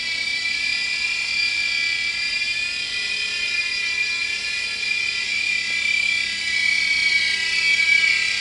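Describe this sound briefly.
Toy helicopter's small electric motor and rotor whirring in a steady high whine.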